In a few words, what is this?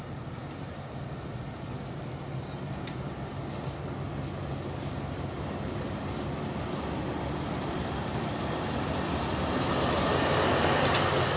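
train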